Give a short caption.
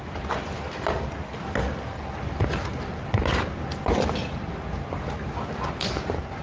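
A spoon knocks and scrapes against a steel plate while it stirs minced beef, flour and chopped tomatoes into chapli kabab mixture. The sharp clicks come irregularly.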